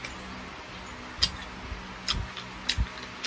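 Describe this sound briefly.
A person eating sauced chicken feet close to the microphone: chewing and gnawing, with irregular clicks and smacks of the mouth and a few dull bumps.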